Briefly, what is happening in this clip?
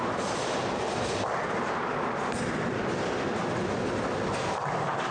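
Bowling alley noise: a steady rumble of balls rolling down wooden lanes.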